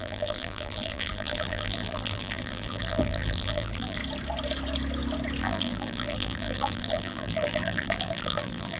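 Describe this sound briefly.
Aquarium water trickling and bubbling steadily.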